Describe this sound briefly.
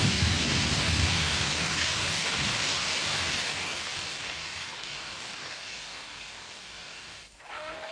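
Heavy tropical rainstorm.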